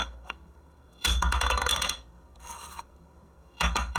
Sound effects > Objects / House appliances
PLASImpt-Blue Snowball Microphone, CU Item, Plastic, Drop Nicholas Judy TDC
A plastic item drop.
Blue-brand, Blue-Snowball, drop, foley, item, plastic